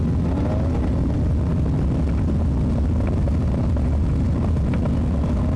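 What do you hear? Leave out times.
Subaru EJ22 flat-four engine in a VW bus, heard from inside the cabin while driving on a dirt road, with steady road rumble and the engine pitch rising and falling.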